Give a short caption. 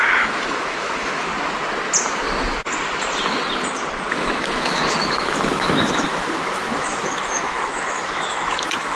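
Shallow river flowing steadily.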